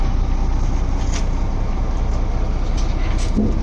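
A fishing trawler's inboard engine running steadily with a deep, even rumble, with a few light knocks and clatters on deck over it.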